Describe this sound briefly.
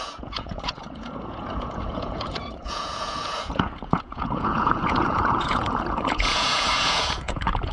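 A scuba diver breathing underwater through a regulator.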